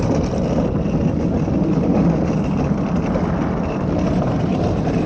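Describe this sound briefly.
Steady rumbling and rushing of a luge cart rolling down a paved track, with wind on the microphone.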